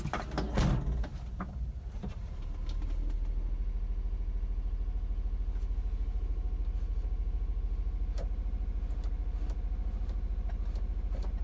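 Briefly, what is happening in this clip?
Honda Acty truck's small three-cylinder engine idling steadily, heard from inside the cab.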